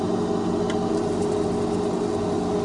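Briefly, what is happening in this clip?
Wood lathe running with a steady low hum while a cloth rubs toner onto the spinning cedar bowl.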